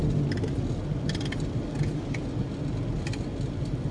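Steady low road and engine rumble inside a moving car's cabin, with a few light clicks and rustles scattered through it.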